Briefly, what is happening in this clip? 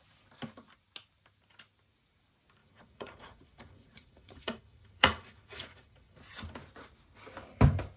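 Hard plastic clicks, knocks and rattles from a ResMed AirSense 10 CPAP machine and its humidifier tub being handled.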